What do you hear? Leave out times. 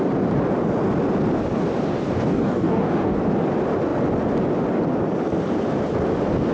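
Wind buffeting the microphone.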